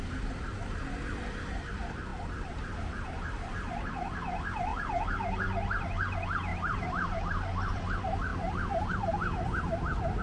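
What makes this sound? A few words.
siren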